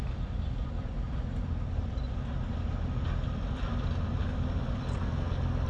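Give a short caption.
Heritage diesel locomotive engine running under power.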